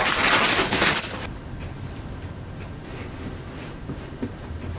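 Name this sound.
aluminium foil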